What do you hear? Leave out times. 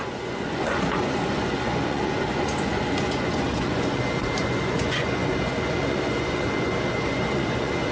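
Butter sizzling as it melts in a nonstick frying pan on high heat, a steady hiss.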